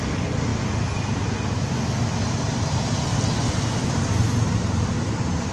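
Steady outdoor background rumble with an even hiss, with no distinct sounds standing out.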